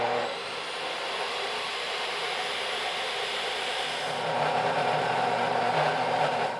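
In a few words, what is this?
chop saw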